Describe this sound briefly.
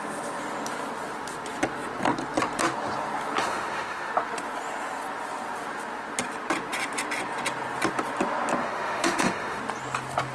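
Sharp clicks and taps of RAM modules with metal heat spreaders being set into the plastic memory slots of a Mac Pro memory riser card, one module after another, loosely seated and not yet pressed down. About half a dozen distinct clicks.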